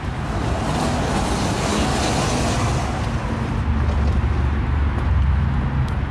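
A motor vehicle passing: a low, steady engine hum with a swell of rushing noise about one and a half to two and a half seconds in.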